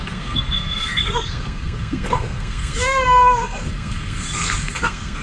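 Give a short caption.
Young goats bleating.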